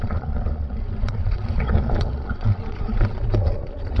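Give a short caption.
Mountain bike riding over a rocky dirt singletrack: a constant low wind rumble on the microphone, with frequent sharp clicks and knocks as the tyres hit stones and the bike rattles.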